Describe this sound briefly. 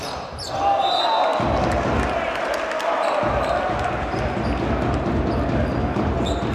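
Volleyball rally in an indoor sports hall.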